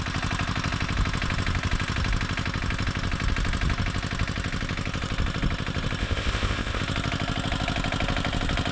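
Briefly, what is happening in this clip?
Kamco power tiller's single-cylinder diesel engine running steadily under load with an even, rapid beat, driving cage wheels through a flooded paddy field.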